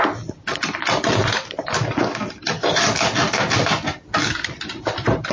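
Utility knife cutting short slits into the overhanging skateboard grip tape at the deck's edge: a run of short, crackly scraping strokes in several quick clusters.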